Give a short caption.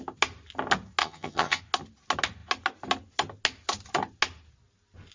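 Irish dance steps.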